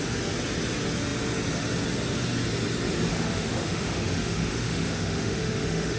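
Steady hiss of a pressurized carpet pre-spray sprayer misting solution onto carpet, over a continuous low machine hum.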